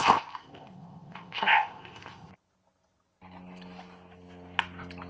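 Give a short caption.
Drinking from a plastic water bottle.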